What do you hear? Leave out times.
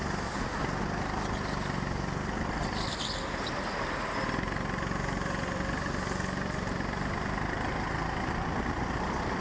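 Go-kart's small engine heard from on board, running hard with its pitch rising and falling as it revs, over a steady rush of wind and tyre noise. Brief high squeals come through now and then.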